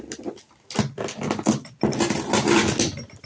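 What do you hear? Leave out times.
Black plastic trash bag wrapping a taped box crinkling and rustling as the package is handled and turned, in irregular bursts with brief quiet gaps.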